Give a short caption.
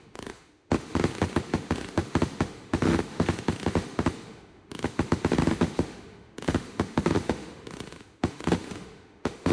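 Three Dead Heat firework cakes firing together: rapid sharp bangs of shells launching and breaking.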